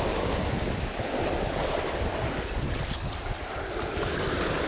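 Small surf waves breaking and washing up the sand at the water's edge, with wind buffeting the microphone.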